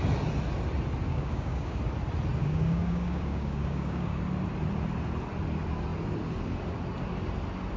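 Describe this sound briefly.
Street traffic at an intersection.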